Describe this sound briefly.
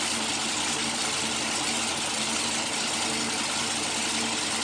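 Supercharged V8 engine of a front-engine dragster idling steadily, warming up, since it takes a long time to build heat.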